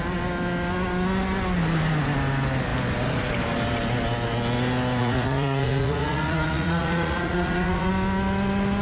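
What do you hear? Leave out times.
CRG kart's Rotax Max 125cc two-stroke single-cylinder engine heard from the kart at racing speed.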